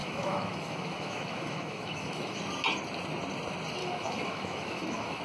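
Steady outdoor hiss of background noise, with one sharp click about three seconds in.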